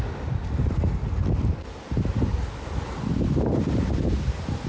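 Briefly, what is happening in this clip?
Skateboard wheels rolling over asphalt and paving slabs: a loud, uneven rumble that swells and fades, with sharp clicks as the wheels cross cracks and joints.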